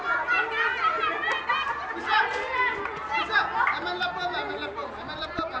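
Many children's voices chattering over one another, a crowd of overlapping talk and calls.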